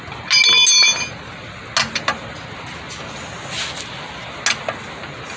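Steel lug wrench clanking against the wheel's lug nuts as it is fitted and turned. One loud ringing metal clank comes about half a second in, followed by a few lighter clicks.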